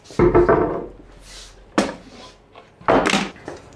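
Wooden boards and plywood being moved and set down on a wooden workbench: a scrape early on, a sharp knock about two seconds in, and the loudest knock a little after three seconds.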